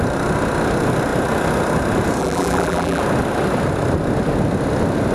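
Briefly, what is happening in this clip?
Predator 212 single-cylinder four-stroke engine of a small ATV running under load while riding, with heavy wind noise on the microphone.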